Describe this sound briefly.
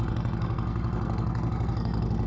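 2012 Harley-Davidson Street Glide's V-twin with an aftermarket Cobra exhaust.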